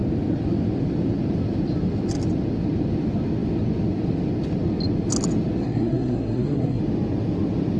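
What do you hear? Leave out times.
Steady cabin roar of an Airbus A320 on its descent to land, heard from a window seat beside the engine: an even, low rush of engine and airflow. A few short clicks sound over it.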